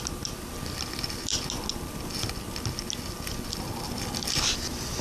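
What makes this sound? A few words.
utility knife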